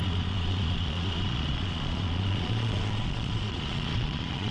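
International Harvester farm tractor's engine running hard and steady under full load while dragging a weight-transfer pulling sled, holding one low pitch throughout.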